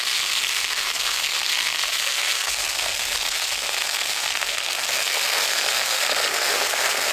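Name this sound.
frying onions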